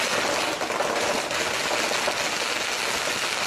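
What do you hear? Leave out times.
A long string of firecrackers going off in a rapid, unbroken crackle of bangs.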